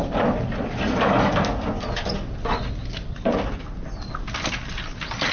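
Bamboo branches and leaves rustling in irregular bursts as they are handled, with small snaps and clicks in between.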